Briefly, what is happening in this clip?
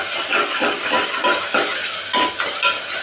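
Onions and ginger-garlic paste sizzling in coconut oil in a pressure cooker while being sautéed.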